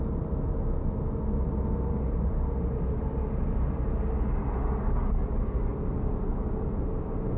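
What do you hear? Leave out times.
Car interior road noise while driving: a steady low rumble of engine and tyres.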